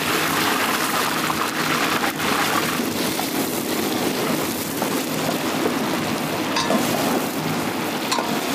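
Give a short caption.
Mutton pieces frying in hot oil in a large cooking pot: a steady sizzle, with a few faint ticks.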